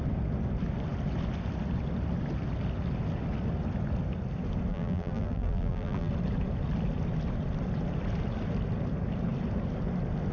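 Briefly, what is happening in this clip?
Steady low rumble of a small passenger motor vessel running past on the water, mixed with the wash of water and wind noise.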